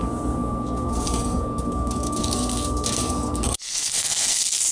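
Steady low hum with a thin, steady high whine, which cuts off abruptly about four seconds in. A high, even hiss follows, like a steak sizzling on a grill grate.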